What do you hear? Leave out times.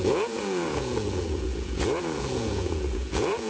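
2008 Suzuki GSX-R1000's inline-four engine, fitted with racing coil packs, running through an aftermarket muffler and blipped repeatedly: about ten quick revs, each rising sharply and falling back to idle.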